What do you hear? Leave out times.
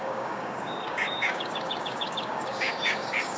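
Steady rushing water.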